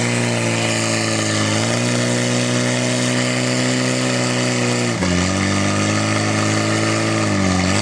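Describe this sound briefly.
Portable fire pump's engine running hard while pumping water out to the hose lines.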